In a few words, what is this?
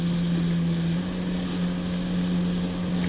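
jet ski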